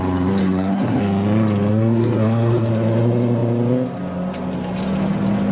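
Folkrace cars' engines racing, more than one engine note overlapping and rising and falling in pitch as the drivers work the throttle; the sound drops back briefly about three and a half seconds in.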